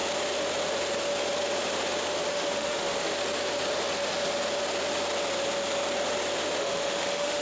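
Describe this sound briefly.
Oscillating fan crop sprayer running while spraying: a loud, steady rush of fan-blown air and spray over a constant mid-pitched hum.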